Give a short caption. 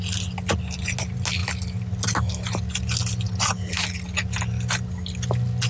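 Clear liquid-glass slime mixed with metal foil flakes being stretched and pressed by hand, giving off many small irregular sticky clicks and crackles. A steady low hum lies underneath.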